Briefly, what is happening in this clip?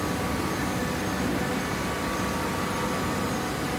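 Horizontal hydraulic baler running: a steady machine hum with several constant tones from its motor and hydraulic pump.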